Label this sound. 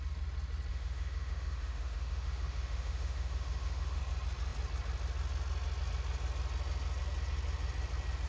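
car engine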